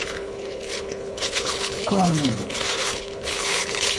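Clear plastic wrapping crinkling as hands handle it around a lump of cold porcelain modelling paste, in short rustles in the second half.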